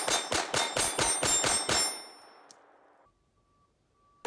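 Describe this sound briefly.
Ruger LCP II .22 LR pocket pistol fired in five quick strings of rapid shots, about eight to ten shots per string, with hits ringing on steel targets.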